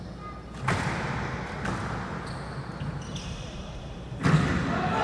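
A squash rally: the ball is struck and smacks off the court walls with sharp knocks about a second apart, and the players' shoes give short high squeaks on the court floor. Near the end, crowd noise swells as the point is won.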